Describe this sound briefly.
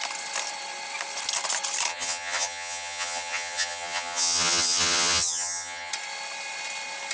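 Workshop tool work: scattered sharp clicks and taps.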